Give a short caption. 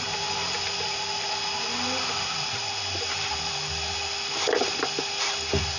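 Small clicks and taps from hand-soldering fine wire onto a chip's pins on a laptop memory module: a few sharp ticks scattered through.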